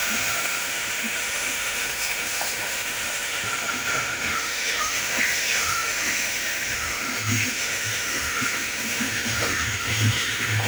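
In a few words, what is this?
frying rice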